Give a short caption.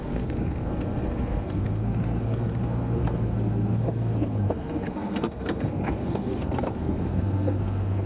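Ford F-350's V10 engine heard from inside the cab while plowing snow.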